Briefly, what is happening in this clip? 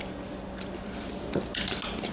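A person taking a sip from a glass and swallowing, with a soft slurp and a few small clicks.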